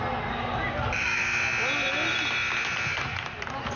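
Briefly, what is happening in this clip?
Basketballs bouncing on a hardwood court, with a mix of players' and spectators' voices echoing in a large gym.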